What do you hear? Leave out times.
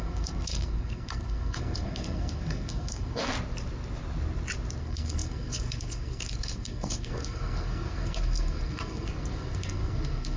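Eurasian tree sparrows pecking seed from plastic feeding trays: irregular sharp ticks of beaks striking the tray and cracking seeds, over a low rumble.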